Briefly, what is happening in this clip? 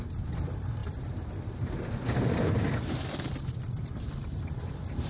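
Steady road and engine rumble inside a car driving on a slushy, thawing winter road.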